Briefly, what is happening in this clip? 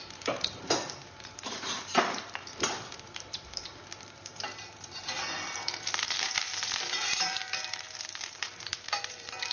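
Butter sizzling and crackling in a pan as its water boils off during clarifying, with a metal spoon stirring and skimming off the foam.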